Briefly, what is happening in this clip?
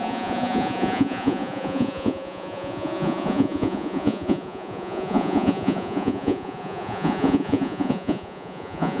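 Passing train.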